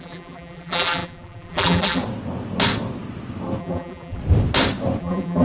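Hands pressing and tossing raw chicken pieces in dry rolled oats in a plastic box: about five short, crunchy rustles as the oats are packed on.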